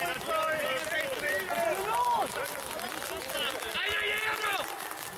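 Several voices shouting and calling to one another on a football pitch, overlapping, with no clear words.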